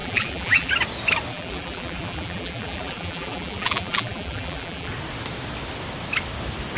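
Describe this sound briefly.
Bulbuls in a territorial face-off at a trap cage, giving short sharp chirps and several bursts of harsh rattling chatter.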